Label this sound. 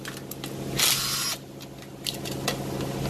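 impact wrench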